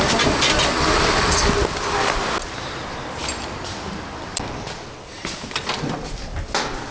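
Rumbling noise inside a moving city bus, then after a cut a quieter interior with a few sharp clicks as a lift call button is pressed.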